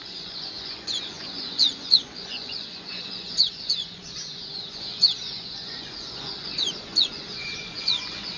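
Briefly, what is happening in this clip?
A flock of caged white-eyes (pleci) chirping together in a dense, continuous chatter of short, high, downward-sliding calls.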